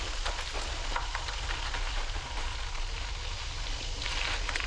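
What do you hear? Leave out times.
Wind buffeting the microphone as a steady low rumble, over a continuous crackling hiss that swells several times.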